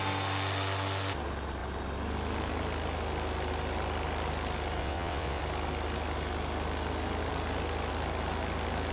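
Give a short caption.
Paramotor engine and propeller running under power.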